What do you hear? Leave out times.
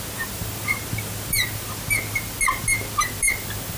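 Marker pen squeaking on a glass lightboard while a word is written.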